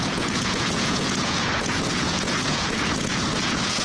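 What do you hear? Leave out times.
Aerial fireworks bursting in a rapid series of separate bangs.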